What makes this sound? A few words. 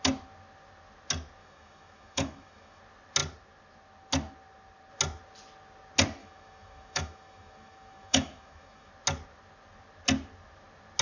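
clock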